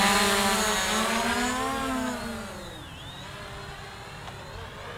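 Hubsan Zino quadcopter's propellers whining as it flies away, the pitch swelling and dipping with the stick inputs. It grows fainter about two and a half seconds in as the drone gets farther off.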